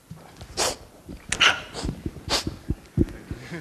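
Microphone handling noise: irregular rustles and breathy puffs with a few soft bumps, the loudest about one and a half seconds in.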